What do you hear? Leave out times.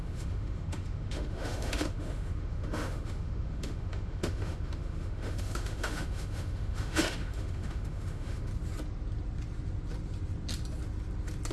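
Utility knife blade slicing through plastic packing tape on a cardboard box.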